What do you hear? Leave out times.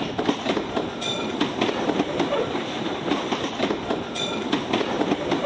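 Electric train running on jointed track.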